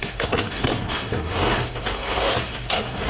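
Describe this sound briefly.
Cardboard box and its packaging being handled and rummaged through: irregular rustling, crinkling and scraping with scattered clicks and knocks.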